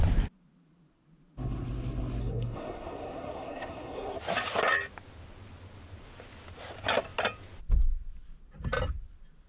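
Camping mugs, a small pot and a pour-over coffee dripper being handled and set down: scattered clinks and knocks, several separate ones a second or two apart.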